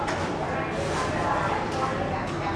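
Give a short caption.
Indistinct voices talking in a room.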